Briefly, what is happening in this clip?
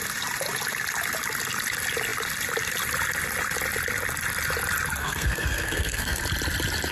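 A steady stream of creek water running out of a bamboo pipe and splashing, partly into a steel bowl of unhulled rice seed being filled for soaking.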